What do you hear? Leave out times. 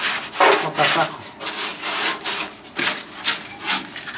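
Paintbrush scrubbing zinc rust converter onto a rusty steel car floor pan.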